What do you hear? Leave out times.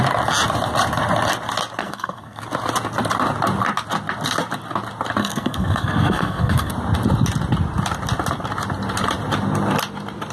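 Cardboard box and clear plastic blister pack handled and pulled open: a run of irregular clicks, crackles and rustles.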